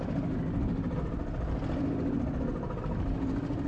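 Boat's outboard motor running steadily in reverse, holding the drifting boat in position.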